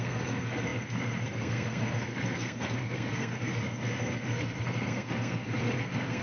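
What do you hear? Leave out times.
Two-colour stack-type flexographic printing press running at production speed, about 147 metres a minute: a steady mechanical rumble and clatter from its roller decks and gear trains, over a constant low hum.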